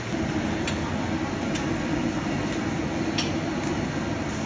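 Steady low rumble of a moving vehicle, with a few light clicks about a second apart.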